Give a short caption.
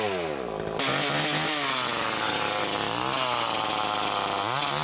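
Old Poulan two-stroke chainsaw running with its carburetor cover off. The throttle is blipped over and over, so the engine speed climbs and drops several times.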